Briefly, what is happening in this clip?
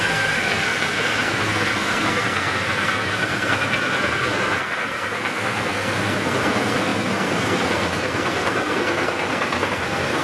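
Electric freight train passing close.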